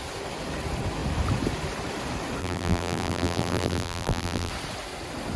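Muddy floodwater rushing and churning across a road in a steady noisy wash, with irregular low surges.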